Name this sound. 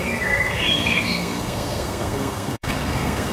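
birds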